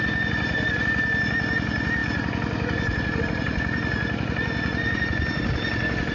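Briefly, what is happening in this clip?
Kubota single-cylinder diesel engine of a two-wheel walking tractor running steadily under load as it pulls a plough.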